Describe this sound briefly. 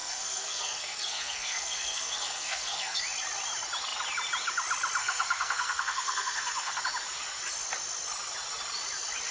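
Outdoor ambience of insects.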